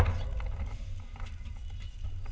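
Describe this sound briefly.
Budgerigar in a wire cage giving a few soft, scattered chirps, with occasional sharp clicks and knocks over a steady low rumble.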